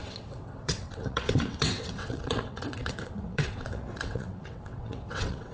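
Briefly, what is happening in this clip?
Irregular small clicks and taps of hands handling a wall outlet and bending its copper ground wire into place by hand.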